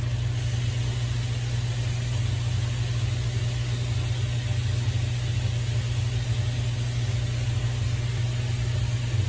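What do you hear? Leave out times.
A steady low hum with an even hiss over it, unchanging throughout, from a running motor or appliance in the room.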